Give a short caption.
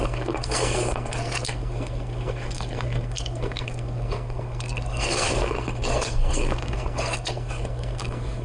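Close-miked biting and chewing of boiled corn on the cob: crunching bites into the kernels and wet chewing, with a handful of louder bites spread through.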